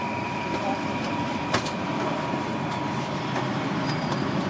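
Steady street and traffic background noise with a faint steady whine that fades out about two seconds in, and one sharp click a little under two seconds in.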